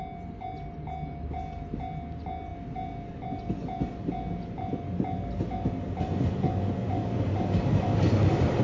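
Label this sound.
train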